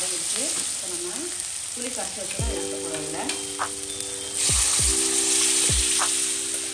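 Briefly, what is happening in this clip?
Onions, tomatoes, green chillies and curry leaves sizzling in oil in a black kadai while a steel ladle stirs and scrapes them, with sharp knocks of the ladle against the pan.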